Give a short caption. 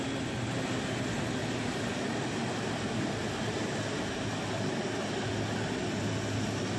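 Boeing 777-200ER's GE90 jet engines running at idle, a steady whine and rumble with a low hum underneath.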